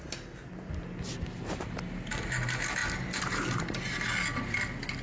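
Handling noise from a removed washing-machine spin motor: light metallic clinks, scrapes and rubbing as it is moved about on a tile floor, with scattered short clicks.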